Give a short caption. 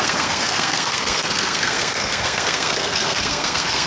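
Steady hiss of running water flowing into a fish pond.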